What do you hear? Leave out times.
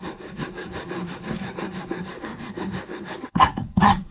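Handsaw cutting a wooden block, in bouts of quick back-and-forth strokes.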